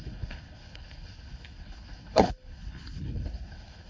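Wind rushing over a phone's microphone as it rides back and forth on a swing, a low rumble that swells twice, with one sharp click about halfway through.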